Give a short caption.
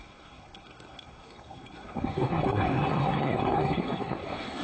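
Scuba diver breathing through a regulator underwater.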